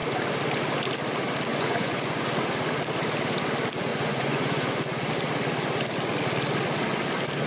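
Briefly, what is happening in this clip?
Steady rushing noise like a flowing stream, with scattered small clicks as hands pick pearls out of an opened freshwater mussel.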